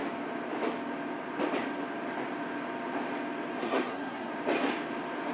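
Diesel railcar running, heard from inside the carriage: a steady drone with two pairs of clacks as the wheels pass over rail joints, about half a second in and about three and a half seconds in.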